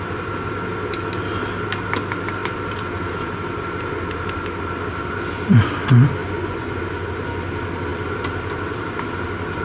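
Small sharp clicks of metal crocodile clips and a test probe handled against a car battery's terminals, over a steady faint high whine. About five and a half seconds in come two short, low vocal sounds.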